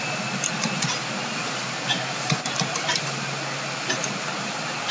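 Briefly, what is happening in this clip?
Scattered sharp clicks of a computer mouse and keyboard, a dozen or so at uneven intervals, over a steady low hum and hiss.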